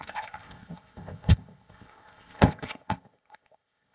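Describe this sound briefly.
Water sloshing and bubbling heard through an underwater camera, in irregular bursts: some short and sharp, some longer rumbling runs of bubbles.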